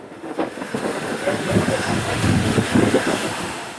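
Roadside field sound: a minibus engine running, swelling and then fading, with wind on the microphone and faint voices underneath.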